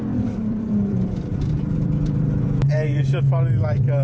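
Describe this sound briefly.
Nissan 350Z's 3.5-litre V6 through its Tomei exhaust, heard inside the cabin.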